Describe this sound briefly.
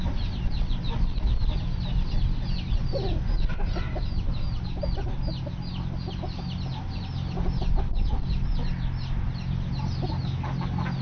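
Chickens clucking, with rapid high peeping repeated through most of the stretch, over a steady low hum.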